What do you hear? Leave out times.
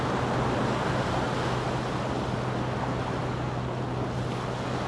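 Small waves washing up a sandy beach.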